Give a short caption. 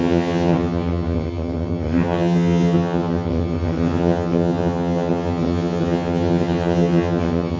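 Ocean surf.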